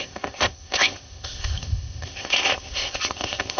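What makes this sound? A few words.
hand tools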